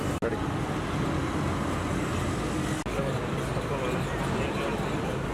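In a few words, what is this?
traffic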